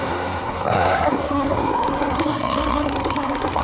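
A hooked fish splashing at the water's surface as it is drawn toward a landing net, with the loudest splash about a second in, over a steady low background hum.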